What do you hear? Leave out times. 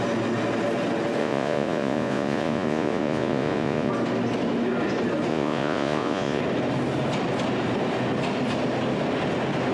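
A London Underground engineering train, hauled by battery-electric locomotives and made up of loaded wagons, runs through an underground station: a steady rumble and clatter of wheels over the rails.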